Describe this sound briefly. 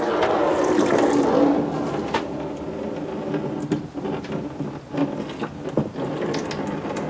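Leftover coolant pouring and splashing out of a Honda K20 engine block into a drain pan as the block is turned over on its stand.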